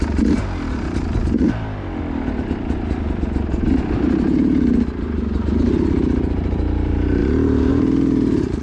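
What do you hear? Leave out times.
Two-stroke dirt bike engine running under riding load, the revs rising and falling over and over.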